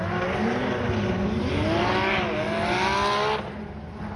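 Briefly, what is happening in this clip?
Drift car's engine revving hard, its pitch sweeping up and dropping again and again as the driver works the throttle, with tyres squealing as they spin and slide.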